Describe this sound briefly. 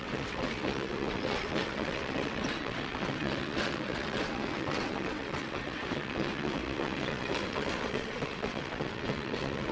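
Steam whistle of Baldwin 2-8-2 locomotive No. 19 blowing a loud steady note.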